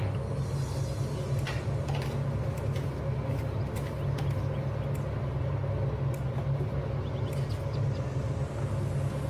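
Steady low rumble from the running gas stove and kitchen, with a few light clicks in the first half.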